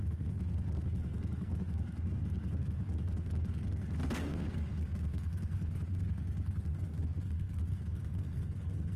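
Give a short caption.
Harley-Davidson Sportster's air-cooled V-twin engine running at a steady idle, loud and even.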